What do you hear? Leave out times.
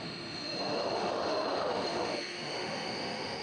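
Military jet's engines running at low taxi power, heard from inside the cockpit.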